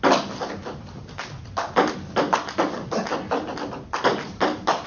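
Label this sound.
table tennis ball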